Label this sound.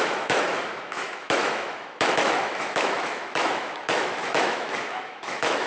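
fireworks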